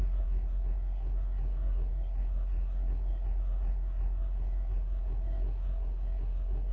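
Bobcat skid-steer loader's diesel engine running at a steady speed, heard from inside the operator's cab: a loud, even low drone with a faint steady whine over it.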